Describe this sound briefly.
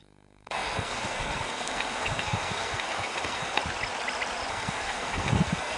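Steady rush of a small stream's running water, with a few faint high chirps.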